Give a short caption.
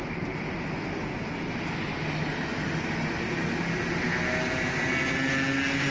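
Steady noise of road traffic on a multi-lane road.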